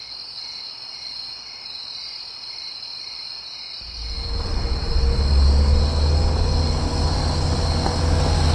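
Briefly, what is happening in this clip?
Crickets chirping steadily.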